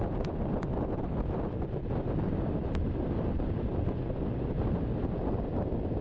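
Wind buffeting the microphone of a scooter rider at road speed: a loud, steady rush of wind noise with a few faint ticks.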